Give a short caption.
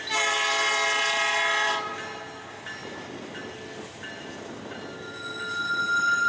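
Approaching locomotive's air horn sounding for a grade crossing.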